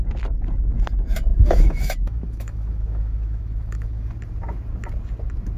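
Toyota 4Runner crawling over a rough, muddy trail: a steady low rumble of engine and tyres, with loose gear clinking and rattling in the cabin as the truck bounces, loudest in a clatter about one and a half seconds in.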